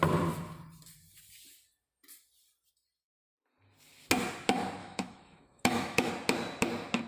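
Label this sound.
paint bucket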